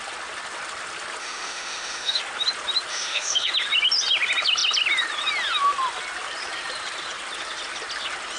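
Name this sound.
songbird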